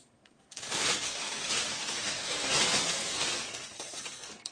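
Plastic bag crinkling and rustling as a stuffed toy is pulled out of it, starting about a second in and dying away near the end.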